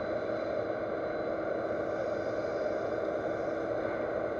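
Lathe running with a 4140 steel shaft spinning in the chuck while emery cloth is pressed against it by hand: a steady whir with a faint hum. The bearing seat is being sanded down to size for a tight bearing fit.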